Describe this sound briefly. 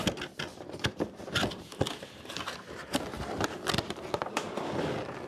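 Clear plastic packaging tray and cardboard toy box being handled and pulled apart: continuous crackling and rustling with many small sharp clicks and scrapes.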